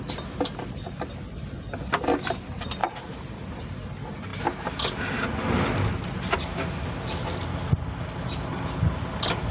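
Hands fitting a new rubber alternator belt onto its pulley: scattered clicks and knocks and the rub of belt against metal, over a steady low rumble.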